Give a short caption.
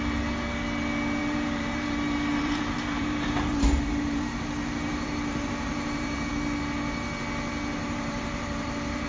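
Refuse truck engine running at raised speed with a steady hum.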